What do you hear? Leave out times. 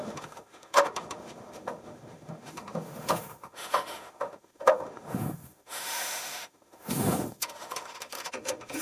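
Phillips screwdriver working small metal screws loose: faint, irregular scraping and clicking of the bit in the screw heads, on and off.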